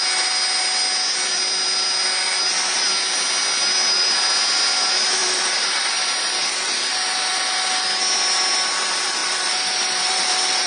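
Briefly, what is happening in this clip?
CNC router's spindle running at a steady high whine while its small end mill cuts a logo outline into plywood. Fainter tones come and go throughout as the machine moves.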